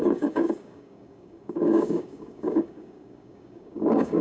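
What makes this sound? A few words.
egg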